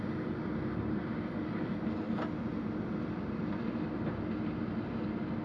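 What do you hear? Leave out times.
JCB 3DX backhoe loader's diesel engine running steadily while the backhoe digs.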